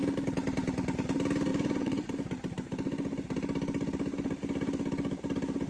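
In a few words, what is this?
scooter engine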